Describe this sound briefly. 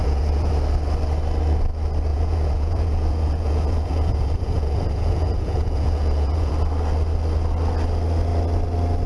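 Triumph Speed Triple's three-cylinder engine running steadily while the motorcycle is ridden at road speed, largely covered by a loud, steady rush of wind on the onboard camera microphone.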